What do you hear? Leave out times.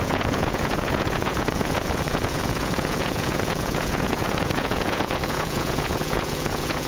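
Open dune buggy's engine running as it drives over sand dunes, with wind rushing over the microphone.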